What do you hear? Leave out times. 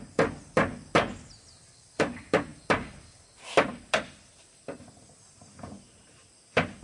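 Hammer blows on wood, in quick runs of a few strikes with short pauses between.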